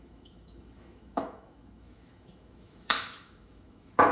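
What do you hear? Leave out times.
Glass soy sauce bottle and metal measuring cup handled on a stone kitchen counter.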